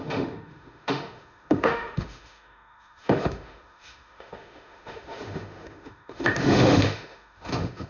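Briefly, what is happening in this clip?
Pine wood pieces knocked and shuffled into place on a plastic workbench top, with separate sharp knocks and a rough scrape.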